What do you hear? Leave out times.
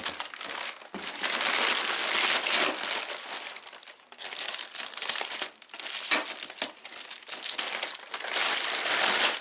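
Packing paper and plastic wrap crinkling and rustling as they are handled and pulled out of a cardboard box, in irregular bursts with short pauses between.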